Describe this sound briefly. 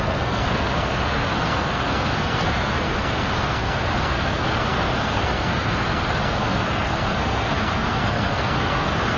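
Steady in-flight noise of a motorglider, a constant drone and rush that does not change.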